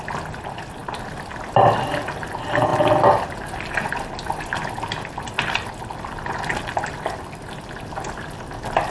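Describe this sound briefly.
Kaldereta stew simmering and sizzling faintly in a stainless steel pan while a spatula stirs and scrapes through the meat and vegetables.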